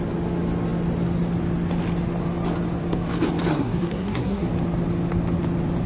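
A steady low mechanical hum, like an idling engine or machine, with faint scattered ticks.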